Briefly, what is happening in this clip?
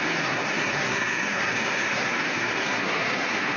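Steady, even din of a large locomotive repair shop: a continuous machinery and air noise with no distinct knocks or strikes.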